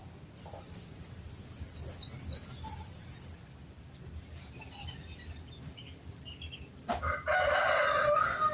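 A rooster crowing once near the end, a call of about a second and a half that drops in pitch as it closes, just after a sharp click. Small birds chirp faintly in the first few seconds.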